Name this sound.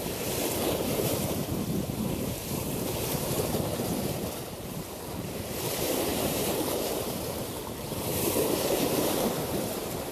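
waves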